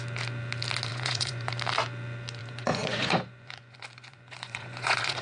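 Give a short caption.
A glitter pack crinkling and rustling in irregular crackles as it is handled and cut at with blunt scissors.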